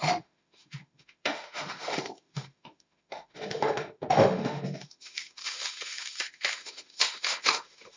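Box of Panini Contenders hockey cards being torn open and its card packs handled, in irregular bursts of tearing and crinkling, loudest around halfway.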